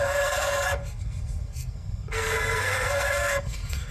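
Wooden Native American flute from a kit, blown for two short, breathy notes. The first lasts about a second; the second starts lower and steps up. Its poor tone comes from a splitting edge that is too thick and not knife-sharp, as the maker judges.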